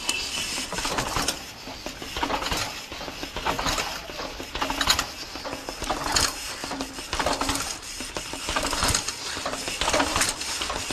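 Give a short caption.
Mountain bike being ridden over a rough trail.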